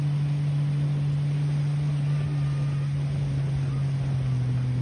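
Motorboat engine running steadily at speed while towing, a constant low drone that holds one pitch throughout.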